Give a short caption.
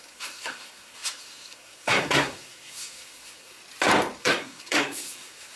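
Hand-handling sounds of a plastic sanding block, small metal brackets and an extension pole being picked up, set down and fitted together on a saw table: scattered knocks and clatters with a few short scraping stretches.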